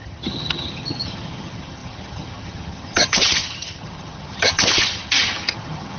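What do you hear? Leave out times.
AGT Vixen PCP air rifle firing a string of shots.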